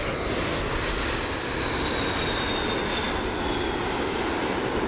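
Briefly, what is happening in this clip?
McDonnell Douglas MD-80-series airliner's rear-mounted jet engines running as it passes low on landing approach.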